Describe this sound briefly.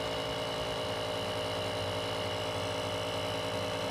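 Portable air compressor built into a JF.EGWO 3000A jump starter running steadily, pumping up a car tyre toward 27 PSI. A steady high whine sits over the motor's hum.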